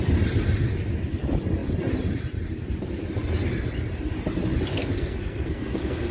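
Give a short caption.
Coal train's steel freight cars rolling past close by: a steady low rumble of wheels on rail, with occasional louder clacks as wheelsets cross rail joints.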